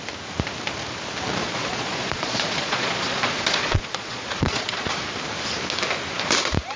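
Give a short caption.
New Year's fireworks and firecrackers going off all around: many sharp bangs at irregular intervals, some loud and close, over a steady crackle of more distant bursts.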